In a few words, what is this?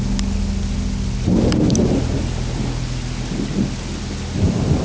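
thunderstorm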